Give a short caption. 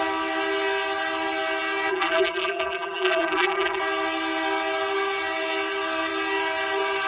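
Bakersfield Condors hockey goal horn blasting.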